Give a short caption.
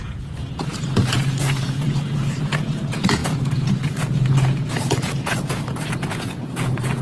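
A snow brush sweeping and scraping snow off a car's windows.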